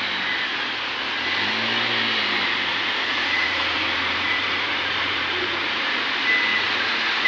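Trucks and cars driving through floodwater: a steady rush of water with engines running, one engine's pitch swelling and dropping away about one and a half seconds in.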